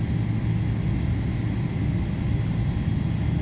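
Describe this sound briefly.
Steady low rumble of airliner cabin noise while the aircraft taxis, the jet engines and cabin air running evenly, with a faint steady whine above it.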